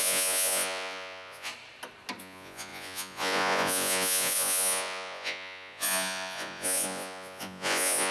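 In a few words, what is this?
ratchet wrench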